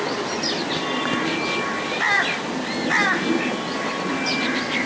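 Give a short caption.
Birds calling.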